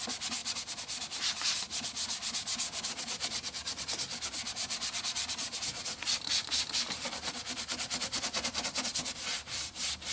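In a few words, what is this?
spray bottle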